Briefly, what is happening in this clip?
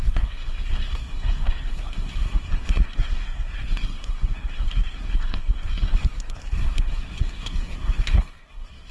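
Wind buffeting the microphone of a handlebar-mounted camera on an e-bike riding fast over a rough forest trail: a continuous low rumble scattered with rattles and knocks from the bike over bumps.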